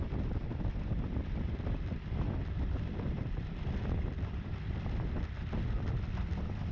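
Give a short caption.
A light aircraft's engine and propeller running as it taxis, with heavy wind rumble on the microphone.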